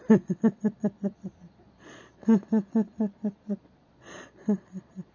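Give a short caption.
A woman laughing in four runs of quick pulses, with gasping breaths between the runs.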